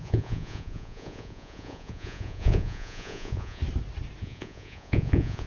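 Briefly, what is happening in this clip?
Irregular knocks and thumps of objects being handled in a small room, with lighter clicks and rubbing between them.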